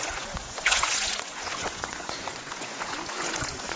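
A hooked chum salmon thrashing at the surface of shallow water, splashing hard right at the start and again about a second in, then quieter sloshing as it is drawn in.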